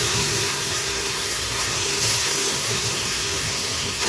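Steady hiss, with one soft slap about four seconds in as a handful of raw beef tripe pieces is dropped into an aluminium pressure cooker.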